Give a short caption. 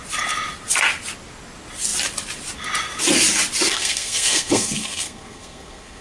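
Snow shovel scraping and scooping snow in slow, deliberate strokes.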